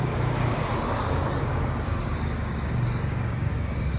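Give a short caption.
A faint steady high whine.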